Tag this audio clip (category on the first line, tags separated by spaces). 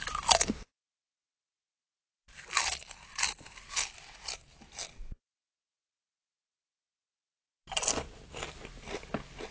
Sound effects > Objects / House appliances
bite chew crunch eat munch